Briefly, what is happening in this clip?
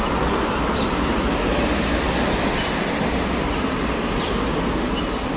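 Steady street ambience: a continuous wash of road traffic noise with a low rumble.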